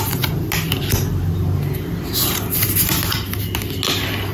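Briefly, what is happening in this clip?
Small affirmation cards being handled on a tabletop: faint light taps and clicks as cards are picked up, slid and laid down.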